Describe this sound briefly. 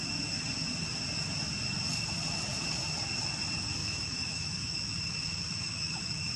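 Steady outdoor ambience: a constant high-pitched insect drone over a low steady rumble.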